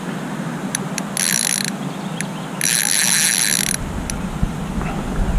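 Spinning reel being cranked in two short spells, the second about a second long, its gears whirring as line is wound in. A few light clicks fall between.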